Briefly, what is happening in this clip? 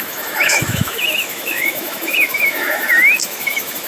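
A bird singing.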